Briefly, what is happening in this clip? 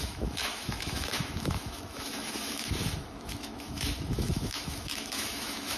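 Bubble wrap crinkling and rustling as a wrapped package is handled and lifted out of a cardboard box, with scattered sharp crackles and clicks.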